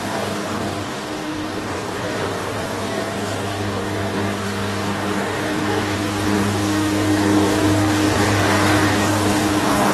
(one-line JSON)
{"title": "Poznan, Morasko University Campus - floor cleaner", "date": "2012-09-20 12:20:00", "description": "a guy cleaning the corridor floor with an electric machine.", "latitude": "52.47", "longitude": "16.92", "altitude": "94", "timezone": "Europe/Warsaw"}